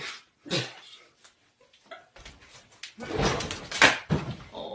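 Two short knocks, then from about halfway a loud scuffle of repeated thumps and scraping, mixed with raised voices.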